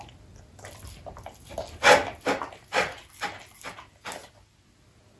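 Belgian Malinois puppy licking a plate: a run of about seven short, wet licks and smacks, about two a second, the loudest near the start of the run, stopping about four seconds in.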